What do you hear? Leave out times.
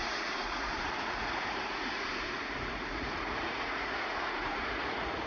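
Twin Pratt & Whitney Canada PW127G turboprops of a CASA C-295M transport plane landing, a steady propeller drone.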